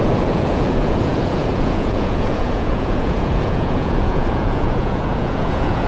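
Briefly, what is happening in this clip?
Small Gulf of Mexico waves washing up the sand, a steady rush of surf.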